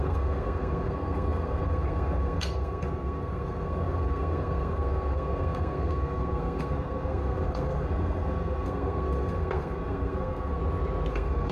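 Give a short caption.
Plastic ladle stirring corn flour slurry into a pork soup in a steel pot, knocking against the pot now and then.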